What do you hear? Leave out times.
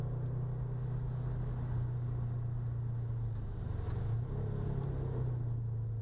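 Subaru Impreza's flat-four engine running hard on a race circuit, its steady drone rising and falling gently in pitch.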